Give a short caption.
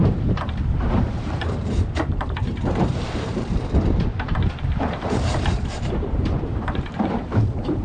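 Wind buffeting the microphone and sea water slapping and splashing against the hull of a small aluminium Stabicraft boat, with scattered knocks and clicks throughout.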